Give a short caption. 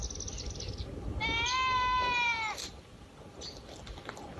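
Wild goats bleating.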